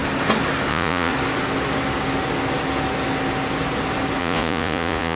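Steady hum and whir of braiding-workshop machinery, with two short sharp clicks, one about half a second in and one about four and a half seconds in.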